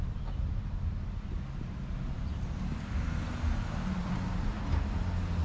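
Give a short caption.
Street traffic.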